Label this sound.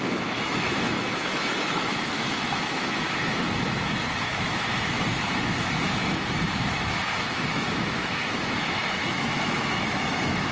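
freight train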